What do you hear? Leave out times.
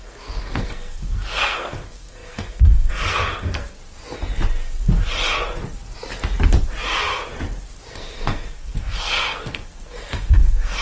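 A man breathing hard.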